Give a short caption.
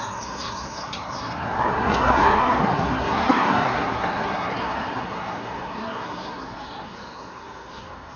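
A vehicle passing.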